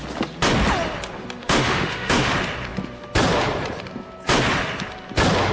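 A gunfight: about seven single gunshots, roughly a second apart, each ringing on in a long echo off the walls of a large stairwell. A short falling whine follows the shot about half a second in.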